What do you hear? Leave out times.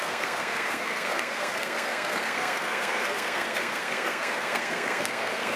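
Large football stadium crowd applauding: steady, dense clapping with no break.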